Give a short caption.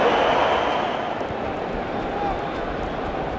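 Stadium crowd noise after a try.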